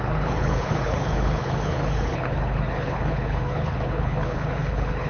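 A motor running steadily, a low even hum under a constant rushing noise, typical of an engine or generator powering equipment at the work site.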